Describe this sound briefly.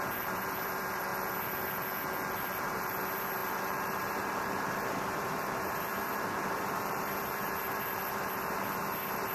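Challenger II ultralight's engine and propeller running steadily in cruise, an even drone with wind rushing over the wing-mounted camera.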